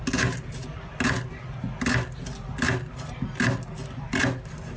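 Kitchen knife slicing a lemongrass stalk into thin rounds on a bamboo cutting board: six short, even cuts, each a sharp knock of the blade on the wood, a little under a second apart.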